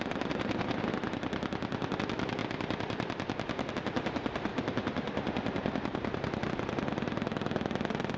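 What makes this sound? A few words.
machine gun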